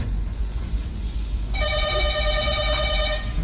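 A telephone bell ringing once, a trilling ring of about a second and a half beginning about one and a half seconds in, over a steady low hum.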